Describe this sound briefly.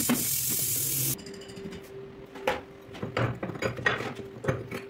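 Metalworking sounds.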